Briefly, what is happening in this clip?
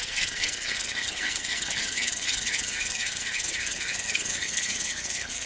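Spinning reel on a feeder rod being cranked steadily, winding the sounding weight back in.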